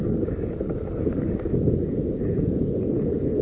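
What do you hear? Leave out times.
Wind buffeting the microphone and a continuous low rumble from a mountain bike riding over bumpy grass and dirt trail.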